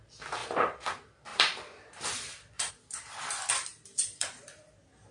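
Stiff paper sewing pattern being handled and lifted off fabric: a quick run of paper rustles and crinkles, the loudest about one and a half seconds in.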